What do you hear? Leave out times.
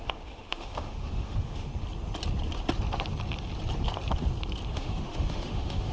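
Trek mountain bike rolling over a rough dirt and gravel road: a steady tyre and wind rumble on the microphone, with scattered sharp clicks and rattles from the bike and loose stones.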